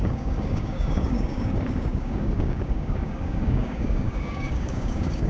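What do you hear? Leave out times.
Wind buffeting a bike-mounted camera's microphone while riding at race speed in a pack.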